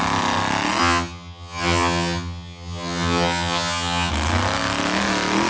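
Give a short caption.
Monster truck engine revving hard, its pitch rising and falling with the throttle.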